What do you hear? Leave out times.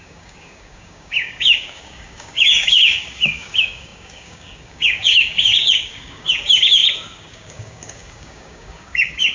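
Domestic ducklings peeping.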